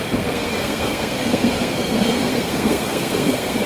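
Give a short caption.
Narrow-gauge Rhaetian Railway train running along the track, heard from an open carriage: a steady rumble of wheels on rails, with clacks over rail joints and points.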